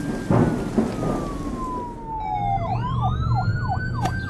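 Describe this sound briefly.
Thunder cracking and rumbling over steady rain.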